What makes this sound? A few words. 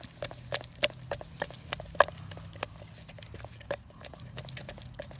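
stir stick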